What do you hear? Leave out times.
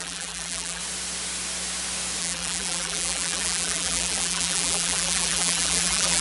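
Steady hiss of the recording's noise floor with a low electrical hum underneath, growing slowly louder, with no speech.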